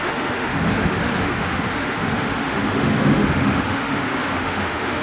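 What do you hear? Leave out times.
Heavy rain falling steadily in a thunderstorm, with low thunder rumbling in slow swells several times through it.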